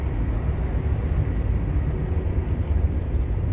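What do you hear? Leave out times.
Car driving at speed along a snow-packed road, a steady loud rumble of engine, tyres and rushing air.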